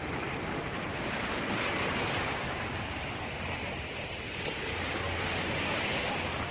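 Small sea waves washing onto a sandy shore, the wash swelling and ebbing twice, with wind buffeting the microphone.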